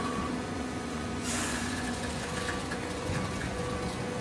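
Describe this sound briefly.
Hydraulic baling press running.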